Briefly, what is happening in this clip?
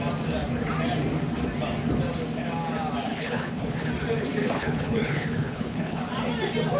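Brazing torch flame hissing steadily while copper refrigerant tubing is brazed. A steady low hum runs underneath, and faint voices come and go.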